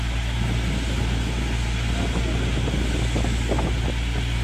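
Steady low hum of a fire engine running its pump, under the hiss of a foam hose spraying onto a burning car.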